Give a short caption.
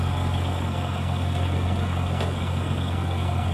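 Sonalika DI 745 III tractor's three-cylinder diesel engine running steadily at constant speed, powering a groundnut thresher, mixed with the thresher's running noise.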